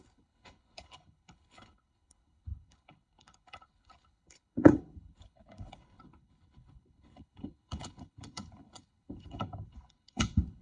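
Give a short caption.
Hand tools and small metal parts clicking and knocking as a Motorcraft 2150 two-barrel carburetor is taken apart on a workbench, with a few sharper knocks among lighter clicks.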